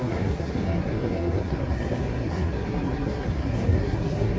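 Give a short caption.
Steady low rumble of a vehicle's engine and road noise, heard from inside the cabin in slow traffic.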